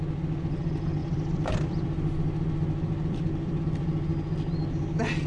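Box truck (2009 GMC Savana G3500 cutaway) engine idling with a steady hum. A single sharp click comes about one and a half seconds in, and a brief swish near the end.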